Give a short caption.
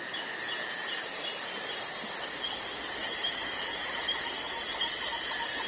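Insect chorus with cricket-like trills: steady high-pitched trilling and repeated short chirps over an even hiss.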